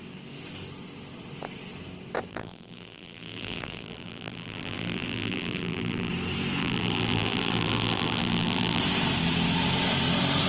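A Suzuki Vitara's engine pulling the 4x4 up a steep dirt slope, growing steadily louder as it climbs closer, its note wavering near the end. A couple of sharp clicks sound about one and a half and two and a half seconds in.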